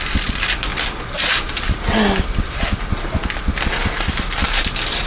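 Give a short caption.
Kitchen scissors snipping into a sheet of greaseproof paper, with the paper rustling and crinkling as it is turned; an irregular scatter of short snips and crackles.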